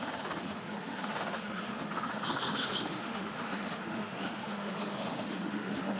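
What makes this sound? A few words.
songbird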